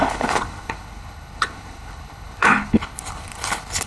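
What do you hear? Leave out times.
Plastic packaging being opened by hand: scattered clicks, taps and short scrapes as a clear plastic case is cut at with a hobby knife and handled, with a couple of sharper snaps.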